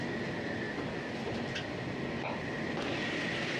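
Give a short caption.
185-series electric train running, heard from inside the cab, with a steady high-pitched tone and a couple of sharp clicks from the wheels over rail joints.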